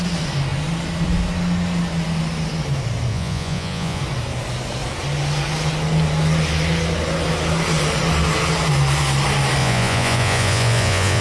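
Modified International Harvester pulling tractor's diesel engine running hard under load, pulling the weight sled. It grows gradually louder, and its note drops a little near the end.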